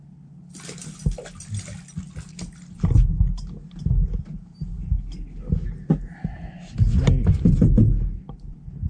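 Water splashing, with irregular knocks and thumps, while a just-caught pike is handled and unhooked. The splashing and thumping come loudest in two spells, about two and a half seconds in and again near the end.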